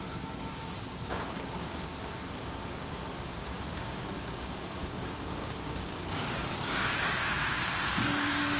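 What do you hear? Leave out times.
Ital Press panel press line running: a steady machine drone.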